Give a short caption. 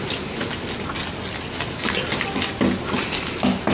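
Close-up chewing of mashed potato and corn: small wet mouth clicks and smacks, with light taps of wooden chopsticks against the dishes.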